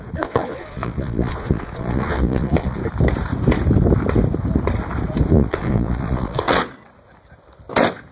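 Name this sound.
shotgun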